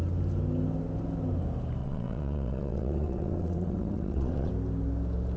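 Motor engine running steadily with a low hum, its pitch shifting down and up a couple of times as the engine speed changes.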